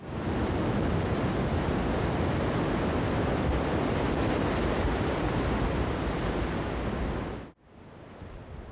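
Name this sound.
ocean waves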